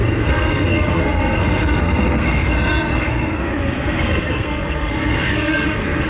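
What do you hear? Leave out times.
Double-stack intermodal freight train's cars rolling past at steady speed: a continuous rumble of wheels on rail with a thin high squeal of wheels over it.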